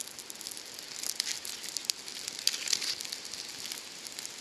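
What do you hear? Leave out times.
Small fire of feather sticks and wood shavings crackling and hissing, with rustling and knocks as dry twigs are handled and laid on it.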